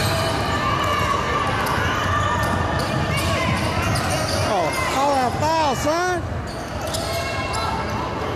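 Basketball dribbled on a hardwood gym floor, with sneakers squeaking on the court in a quick run about four and a half to six and a half seconds in, under background voices in a large echoing hall.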